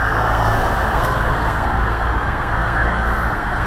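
City street background noise: a steady low rumble of passing traffic.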